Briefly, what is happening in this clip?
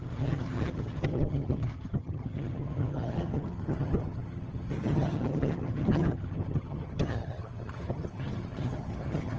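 Outboard motor of an inflatable boat running steadily under way.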